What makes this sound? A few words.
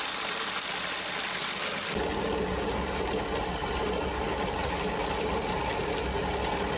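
meat grinder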